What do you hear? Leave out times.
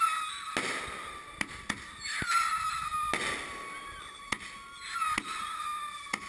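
Aerial fireworks going off. A dense run of rapid bangs and crackling comes first.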